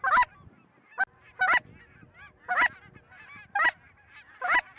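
Goose honking: loud, sharp honks about once a second, with fainter honking in between from a flock of geese circling overhead.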